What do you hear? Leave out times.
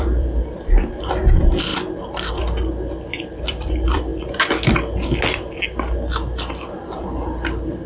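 A person chewing crisp fried food, with a run of small, irregular crunches and clicks.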